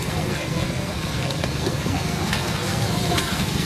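Street-food stall ambience: background voices chattering over a steady low rumble, with a couple of faint clinks of utensils.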